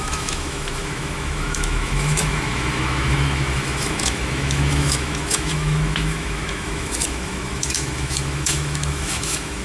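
Coloured pencil scratching on grainy paper as it traces around a glass cabochon, with light scattered clicks and a sharper tap near the end. A steady low hum runs underneath.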